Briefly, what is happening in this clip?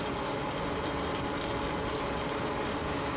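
Diced pork and garlic sizzling steadily in oil in a nonstick pan, with a steady hum underneath.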